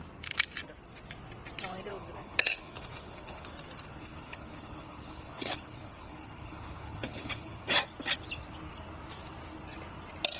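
A steady high-pitched chorus of crickets, with a few sharp crunches every second or two as crisp fried pani puri shells are cracked.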